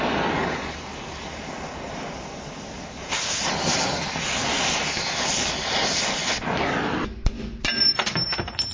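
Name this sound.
hammer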